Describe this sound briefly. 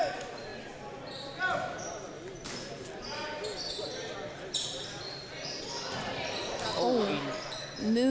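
A basketball being dribbled on a hardwood gym floor, with scattered voices echoing in a large gymnasium.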